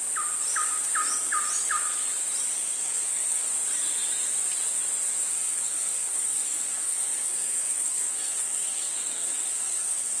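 Swamp insects droning in a steady, high-pitched chorus. About half a second in, a bird calls five quick, short, falling notes.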